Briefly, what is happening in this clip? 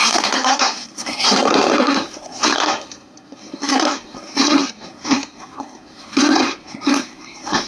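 Hard ice crunched between the teeth in big bites.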